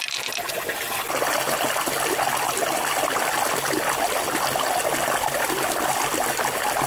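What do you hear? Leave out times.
Wet handling of a freshwater mussel and its pearls: two short hissing bursts.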